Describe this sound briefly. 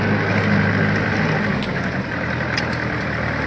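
Tractor's diesel engine running steadily under load as it pulls a stubble shaver cutting sugarcane stubble at ground level, with the implement's steady whir mixed in.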